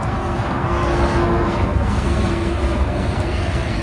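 Kick scooter's wheels rolling over car-park tarmac as the rider approaches, a steady rolling rush over a low outdoor rumble.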